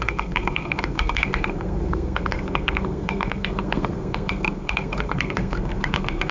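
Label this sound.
mechanical keyboard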